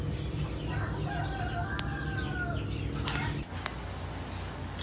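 A rooster crows once, one long call, over a steady low rumble that cuts off abruptly about three and a half seconds in. A few sharp crackles from the wood fire are heard.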